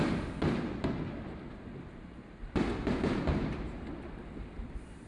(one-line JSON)
{"title": "Neihu Rd., Taipei City - Fireworks sound", "date": "2014-04-12 20:56:00", "description": "Traditional Festivals, Fireworks sound, Traffic Sound\nPlease turn up the volume a little. Binaural recordings, Sony PCM D100+ Soundman OKM II", "latitude": "25.08", "longitude": "121.58", "altitude": "14", "timezone": "Asia/Taipei"}